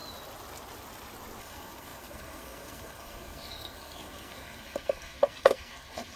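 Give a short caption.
Thin stream of hot water trickling from a brass samovar's tap into a glass teapot.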